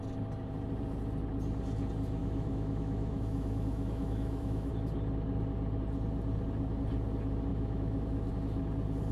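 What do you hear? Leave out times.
MAN Lion's City city bus heard from inside during a ride.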